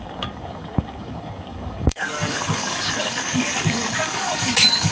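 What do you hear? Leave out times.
Metal spatula stirring a simmering fish and potato curry in an iron kadai, scraping and clinking against the pan.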